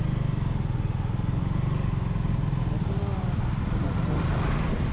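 KTM motorcycle engine running under throttle as the bike pulls away and rides on, a steady, loud low engine note.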